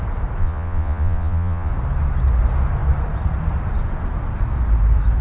Ponton des Chantiers, Nantes, France - Calm on the edge of The Loire with urban sounds on background
Pays de la Loire, France métropolitaine, France, 27 March 2021